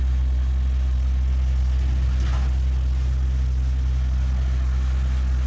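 Mack garbage truck with a McNeilus front-loader body, its diesel engine running with a steady low drone while the hydraulic arms hold a dumpster tipped over the cab to empty it into the hopper.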